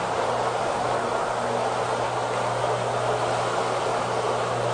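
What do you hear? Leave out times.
Cimex Cyclone R48 triple-brush rotary carpet machine running steadily, its motor humming under the even scrubbing noise of its brushes turning on the carpet.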